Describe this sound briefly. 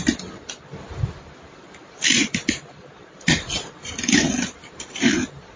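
Dry slate pencils being scraped by hand.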